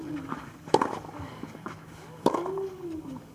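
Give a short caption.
Tennis rally on a clay court.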